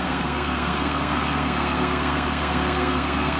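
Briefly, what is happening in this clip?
IHI 80VX3 excavator's diesel engine running steadily as it digs.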